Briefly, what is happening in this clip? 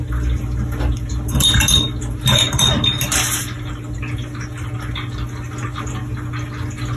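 A wet paintbrush brushing faintly over paper, broken by a few sharp clinks of the brush against the glass water jar.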